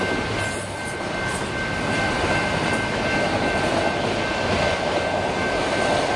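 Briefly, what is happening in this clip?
Autorack freight cars of a Union Pacific train rolling past on the rails: a steady rumble and rattle of steel wheels on track, with a thin steady high ring above it.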